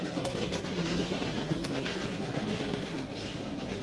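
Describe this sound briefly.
Two double-heading steam locomotives, NM25 and W22, passing with rapid, overlapping exhaust beats.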